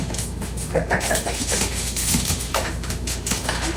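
A dog jumping and scrambling after soap bubbles: a quick, irregular run of clicks and scrabbles from its claws on the wood-laminate floor, with its breathing and a few small whines.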